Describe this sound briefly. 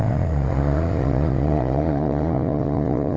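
ATV engine running at steady high revs as the quad pushes through deep marsh water.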